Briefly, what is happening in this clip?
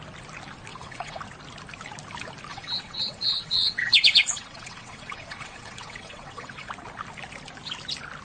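Common nightingale singing.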